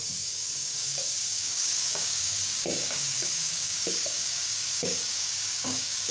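Spatula scraping grated carrots out of a plastic bowl into a metal kadhai, with irregular sharp knocks of the spatula against bowl and pan, over a steady hiss.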